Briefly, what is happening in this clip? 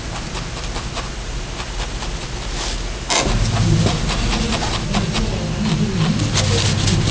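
Wool fibre being rolled by hand and jabbed with a barbed felting needle into a foam pad: scratchy rubbing with a run of quick small ticks.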